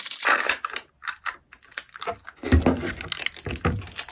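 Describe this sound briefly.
Thin clear plastic food packaging crinkling and crackling in the hands as a stiff container is worked open and snacks in plastic cup liners are pulled out. Irregular crackles in clusters, with a few sharper snaps.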